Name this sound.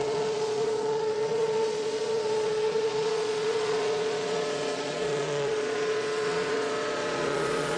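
pulling tractor engine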